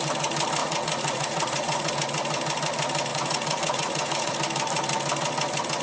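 Bernina 440 domestic sewing machine running steadily at speed, its needle stitching in a rapid, even patter while the fabric is moved freehand to stitch free-motion quilting loops.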